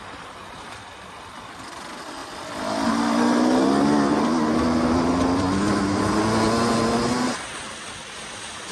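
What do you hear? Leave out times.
A 2023 KTM 300 EXC single-cylinder two-stroke dirt bike engine, heard from the rider's seat as it is ridden: it comes on the throttle in several rising pulls and backs off to a quieter running sound in between.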